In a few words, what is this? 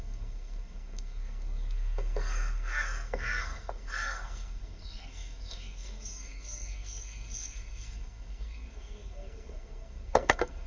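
water tap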